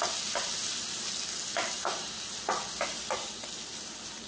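Diced pineapple sautéing in ghee and oil in a kadai, sizzling steadily, while a wooden spatula stirs it with a series of sharp knocks against the pan. The sizzle fades a little toward the end.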